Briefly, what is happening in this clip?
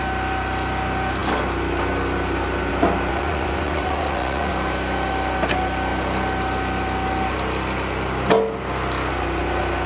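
Small gas engine of a homemade hydraulic log splitter running steadily.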